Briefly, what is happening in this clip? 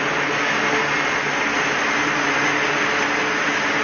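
Twin General Electric F414 turbofan engines of a Super Hornet-family fighter running: a steady loud rush with high whining tones.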